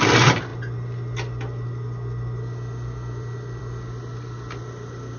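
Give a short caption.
Vintage Consew 225 industrial walking-foot sewing machine, its motor humming steadily, with scattered sharp clicks from the machine.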